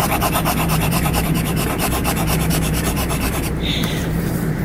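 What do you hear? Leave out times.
Pencil shading back and forth on paper, a soft continuous scratching, over a steady low hum.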